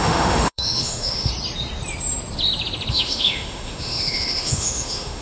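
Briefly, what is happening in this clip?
Outdoor nature ambience of several small birds chirping, trilling and whistling. A louder hiss of background noise.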